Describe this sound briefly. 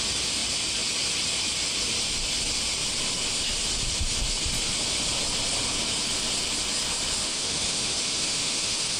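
Steady, even hiss of background ambience with no distinct source.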